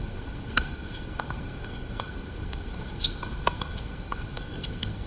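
Pickleball paddles striking a plastic ball during a rally: a series of sharp, hollow pops, the loudest about half a second in, with several fainter ones in between.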